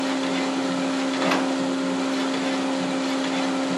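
Epson CW-C6520A colour inkjet label printer running as it prints in its slow high-quality 1200x1200 dpi mode. It gives a steady hum with a single short click about one and a half seconds in.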